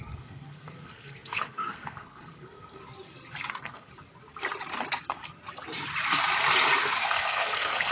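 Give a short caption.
Wheat grains being washed by hand in a plastic tub of water: swishing and sloshing.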